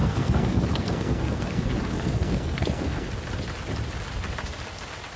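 Steady rain with a low rumble of thunder dying away, the whole storm sound fading out gradually.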